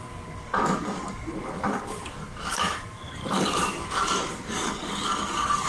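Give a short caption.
Helmet-testing rigs being worked by hand.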